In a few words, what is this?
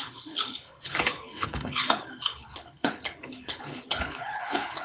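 chewing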